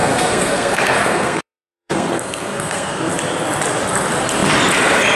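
Table tennis hall with several matches going on: steady patter of table tennis balls clicking off bats and tables, over hall noise. The sound cuts out completely for about half a second some one and a half seconds in.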